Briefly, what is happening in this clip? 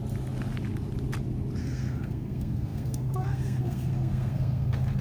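Steady low drone of a diesel locomotive engine, growing slightly louder as the train approaches.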